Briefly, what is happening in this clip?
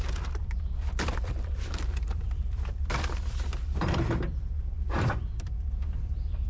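Truck driving.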